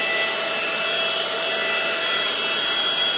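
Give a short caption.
Milwaukee M18 FUEL cordless brushless leaf blower running on its low speed setting.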